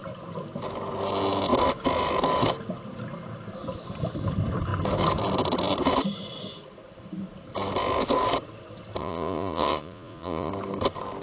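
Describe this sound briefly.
Scuba diver's regulator breathing underwater: hissing inhalations alternating with bubbling exhalations in uneven rounds.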